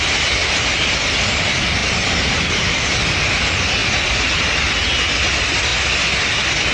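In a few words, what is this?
starling flock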